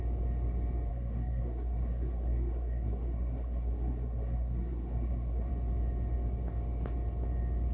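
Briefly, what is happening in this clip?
Steady low background hum with a faint thin tone above it, broken by a couple of faint clicks.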